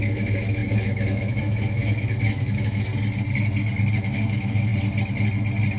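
Classic car's engine idling steadily, heard close at the tail end of the car by the exhaust.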